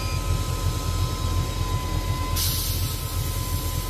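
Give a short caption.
VEVOR 4500 PSI 12-volt portable PCP compressor running, its pump and cooling fans making a steady pulsing drone with a thin whine.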